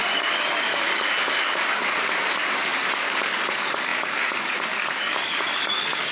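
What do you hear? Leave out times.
Audience applause with dense clapping, and a few high whistles, one of them warbling, over the clapping.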